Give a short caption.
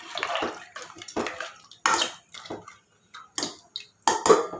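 Steel ladle stirring thin crab soup in a pressure cooker pot: liquid sloshing, with irregular clinks.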